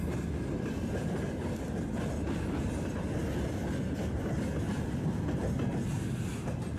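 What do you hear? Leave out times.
Loaded freight train wagons, gondolas and flatcars carrying large pipes, rolling past close by: a steady rumble with the wheels clicking over the rail joints.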